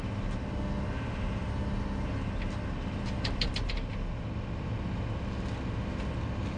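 Sany SY60 mini excavator's diesel engine and hydraulics running steadily under load as it digs, heard from inside the cab. About three seconds in comes a quick cluster of sharp clicks.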